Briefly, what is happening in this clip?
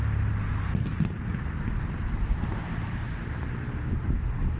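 Fireworks display.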